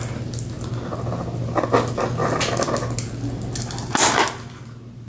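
A small box being handled: faint scrapes and taps, then a sharp click about three and a half seconds in, followed by a smaller one, over a steady low hum.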